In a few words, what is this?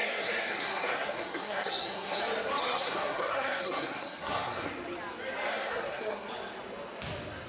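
basketball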